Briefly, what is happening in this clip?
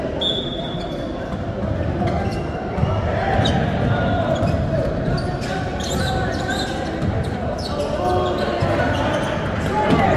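A basketball bouncing on a gym's hardwood court during play, with players and spectators calling out. The sound echoes in the large hall.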